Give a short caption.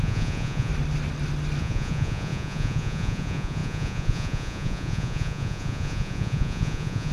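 Pontoon boat under way at a steady cruise: the motor's even drone with a constant low hum, mixed with wind on the microphone and water rushing past the hull.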